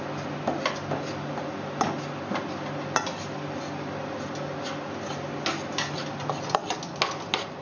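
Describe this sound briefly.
Metal cooking utensil clanking and scraping against a pan while food is stirred: quick, irregular clinks over a steady background hum.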